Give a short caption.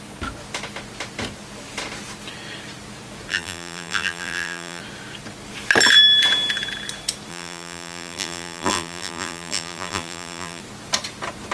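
Light clicks and taps of small metal parts, screws and tools being handled while a bench power supply's front panel is fitted back onto its metal chassis.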